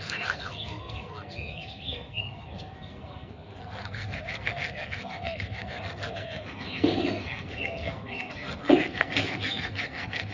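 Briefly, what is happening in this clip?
Toothbrush scrubbing teeth in a rapid back-and-forth rhythm.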